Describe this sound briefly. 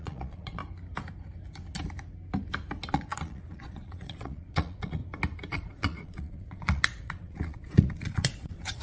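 Hands handling a plastic scooter handlebar housing and its wiring: irregular clicks, taps and knocks of plastic parts and cable connectors.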